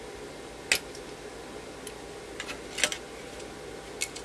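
Scattered small clicks and taps as a circuit board and its edge and components knock against a metal instrument chassis while being worked out sideways, over a faint steady hum.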